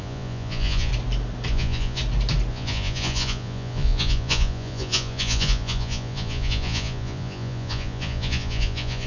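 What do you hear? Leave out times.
Computer keyboard being typed on: irregular runs of short clicks, over a low steady hum.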